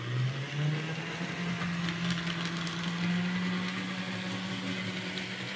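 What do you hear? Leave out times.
Dapol N gauge Class 56 model locomotive running under DCC control.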